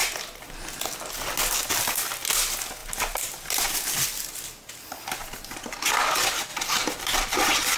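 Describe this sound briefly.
Crinkling and rustling of plastic and foil packaging, with sharp crackles, as a sealed box of Panini Select basketball cards is opened and its foil packs are taken out and handled.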